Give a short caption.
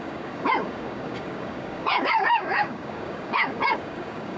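Dog barking in short barks: two single barks.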